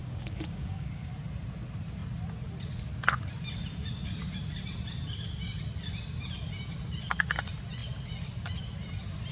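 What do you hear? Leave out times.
Outdoor ambience.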